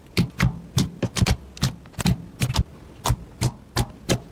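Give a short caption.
Slime being squeezed and pressed by hand, with rapid clicking and crackling as air pockets pop.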